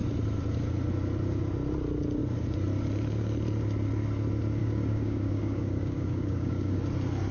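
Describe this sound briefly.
A vehicle engine running steadily under way on an off-road track.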